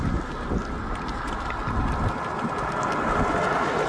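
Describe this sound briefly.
Pickup truck towing a trailer driving past on a wet, hail-covered road.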